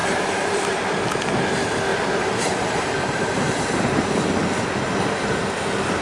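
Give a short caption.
Steady engine drone of ships in harbour, with a constant hum, mixed with wind on the microphone and rushing water.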